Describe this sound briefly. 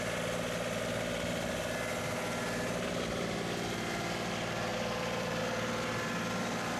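John Deere 2038R compact tractor's three-cylinder diesel engine running steadily during front-loader work.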